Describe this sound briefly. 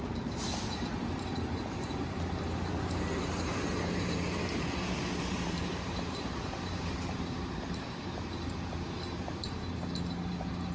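City street traffic: motor vehicles running and passing, with a steady low engine hum.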